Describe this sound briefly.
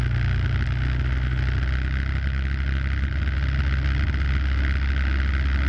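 The 5 hp engine of an MTD snowblower running steadily under load while it clears snow.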